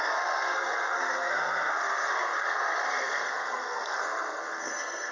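Schindler elevator car arriving at the landing: a steady running noise that slowly fades as the car slows, then a click and a low thump near the end as it stops and the doors start to open, with a brief faint high beep.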